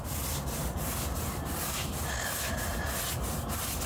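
Rhythmic brushing and scraping strokes, about three a second, of someone sweeping and scrubbing a surface clean.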